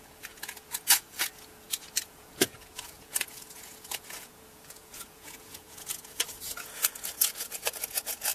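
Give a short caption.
Subwoofer being cut and pried apart by hand, with a blade working through the glued spider and dust cap.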